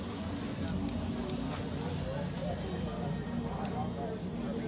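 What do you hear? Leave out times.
A 1955 Chevrolet pro street hardtop's engine idling steadily through its exhaust, with people's voices talking over it.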